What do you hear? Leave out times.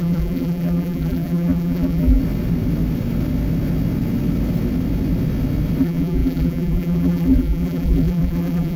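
Loud, steady machinery drone, a low hum that holds unchanged throughout.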